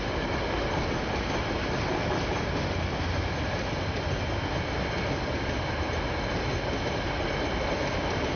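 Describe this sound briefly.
KiwiRail freight train rolling steadily past, wagon wheels running on the rails with a continuous rumble and several steady high tones over it.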